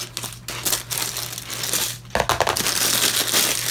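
Plastic wrapping and a large rolled diamond painting canvas crinkling and rustling as they are handled and unrolled, with a sudden louder crackle a little past halfway and steady crinkling after it.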